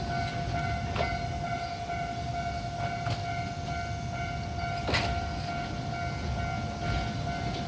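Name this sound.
crossing bell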